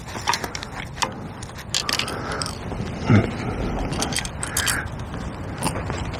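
A folded fishing rod and its tip and butt protector sleeves being handled: scattered light clicks, taps and rustles.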